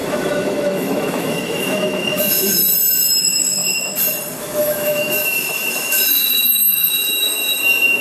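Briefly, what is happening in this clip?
Berner Oberland Bahn metre-gauge electric multiple units running past on a tight curve, their wheels squealing in several high tones that come and go and shift in pitch over the rumble of the running gear.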